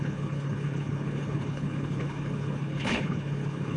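Car engine idling, heard from inside the cabin as a steady low hum. A short noise sounds about three seconds in.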